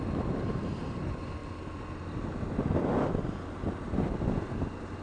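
BMW R1200GS Adventure's boxer-twin engine running steadily as the motorcycle rides along a dirt road, with wind noise on the helmet microphone.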